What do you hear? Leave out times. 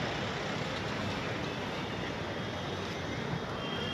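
Steady outdoor vehicle noise, most likely a fleet of motor scooters and motorcycles idling together, an even rumble with no clear rhythm or change.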